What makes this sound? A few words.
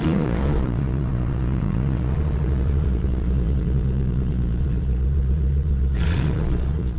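car exhaust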